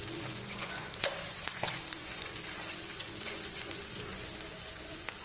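Sliced onions and dried red chillies sizzling steadily in hot oil in a non-stick frying pan, stirred with a wooden spatula at first. A couple of faint clicks sound about one and a half seconds in.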